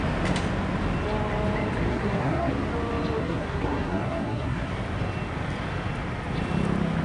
Traffic Noise, Sony ECM-MS907, Sony Hi-MD MZ-RH1 (SoundMap20120329- 26)